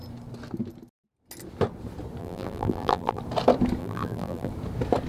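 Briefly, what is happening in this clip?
Scattered light clicks and metallic clinks of small objects being handled.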